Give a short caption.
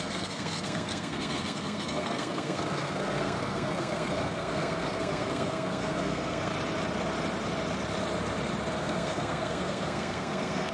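Small motorized rail speeder running along old rails, a steady mix of engine and wheel-on-rail noise.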